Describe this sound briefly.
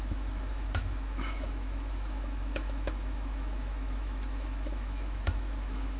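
A screwdriver clicking and knocking against a washing machine motor's carbon-brush holder as the brush is prised out.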